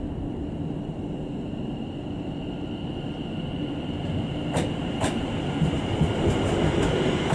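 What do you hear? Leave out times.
Greater Anglia Class 720 Aventra electric multiple unit running past at close range.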